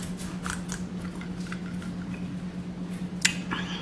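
Sipping and swallowing from a glass of iced drink: small wet clicks and slurps, with a sharper click near the end, over a steady low hum.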